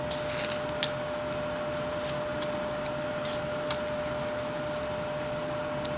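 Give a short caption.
Pocket knife whittling a wood block, with short, sharp slicing sounds at irregular intervals as chips are cut away, over a steady background hum with a constant whine.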